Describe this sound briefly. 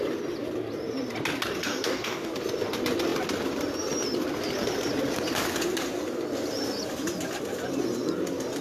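A loft full of domestic pigeons cooing together in a steady, continuous chorus.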